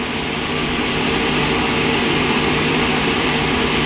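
Steady low hum with an even hiss over it and no other event: room tone.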